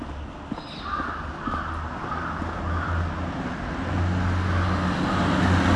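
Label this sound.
car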